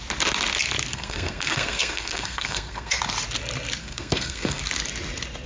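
A plastic snack wrapper crinkling as it is handled, in a string of irregular crackles.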